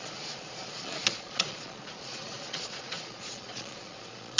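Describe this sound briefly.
A sewer inspection camera's push cable being worked into a pipe, giving scattered sharp clicks and knocks over a steady low hum.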